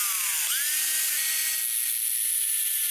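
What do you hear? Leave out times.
Angle grinder with a thin cutting disc cutting notches into a steel bar, its motor whine sagging and recovering in pitch over and over as the disc bites. The grinder runs in five bursts.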